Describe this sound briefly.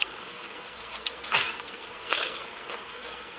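Machete blade slicing and scraping the rind off a pineapple in short, irregular strokes, over a steady background hum.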